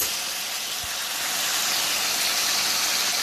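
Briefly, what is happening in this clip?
Steaks sizzling steadily in hot oil in a frying pan.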